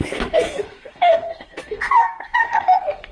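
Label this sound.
laughter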